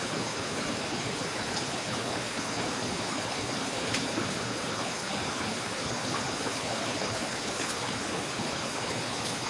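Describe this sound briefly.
Steady rushing background noise, like running water or wind, with a few brief faint clicks.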